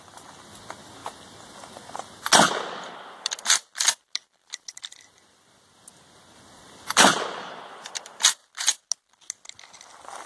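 Two shots from a 12-gauge Mossberg pump shotgun firing 1¾-inch mini shells, about five seconds apart. Each shot is followed about a second later by a couple of sharp clacks as the pump action is worked.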